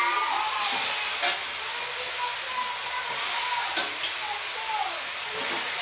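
Chopped water spinach (kermua saag) sizzling in a steel kadai as it is stirred with a metal spatula, with sharp clinks of the spatula against the pan about one and a half seconds and four seconds in.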